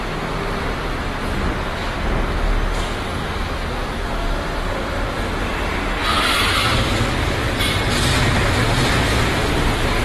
新城新豐宮, Baoshan Township - Small village
In the square of the temple, Small village, Chicken cry, Dog sounds, Bird call, Traffic sound, Binaural recordings, Sony PCM D100+ Soundman OKM II
Baoshan Township, Hsinchu County, Taiwan, 15 September